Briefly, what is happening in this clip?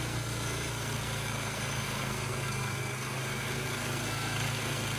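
ATV engine running at a steady, even pitch, heard from on board the moving quad.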